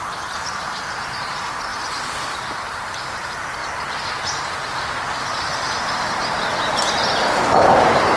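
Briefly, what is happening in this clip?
Steady rush of road traffic from a nearby road bridge.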